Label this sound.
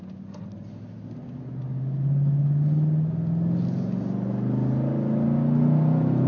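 truck engine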